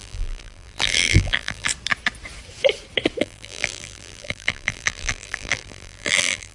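Raccoon making short squeaks and chitters, broken by two brief breathy bursts, one about half a second in and one near the end.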